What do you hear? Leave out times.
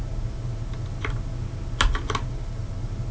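Computer keyboard keys clicking in small scattered groups, a few presses at a time, as copy and paste shortcuts are pressed. A low steady hum lies underneath.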